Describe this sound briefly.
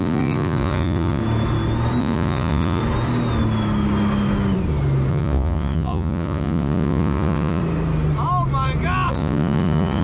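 Supercharged mini jet boat's engine running hard through river rapids, its pitch rising and falling as the throttle is worked, with a high whine that follows the engine speed and rushing water underneath.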